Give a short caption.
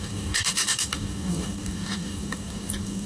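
Small sharp clicks from a car door handle's release rod and coil spring being worked by hand.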